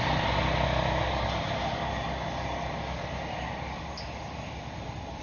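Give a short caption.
Outdoor ambience: a steady high-pitched insect note and scattered small bird chirps.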